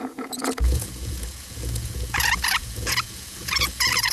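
Crinkling and rustling of carburetor rebuild-kit gaskets and their packaging as they are handled, in several short bursts over the second half.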